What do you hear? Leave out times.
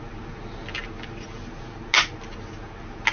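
Small clear plastic drill-bit case being handled and pried at to get it open.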